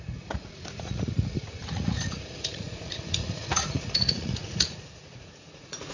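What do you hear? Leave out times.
Metal hand tools clinking and clattering as they are picked up and handled.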